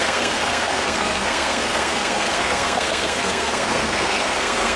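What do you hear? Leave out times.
Shallow rocky stream rushing, a steady hiss of flowing water.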